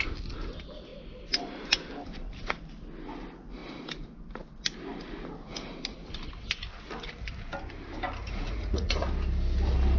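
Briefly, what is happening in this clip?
Climbing gear being handled while a rope is rigged.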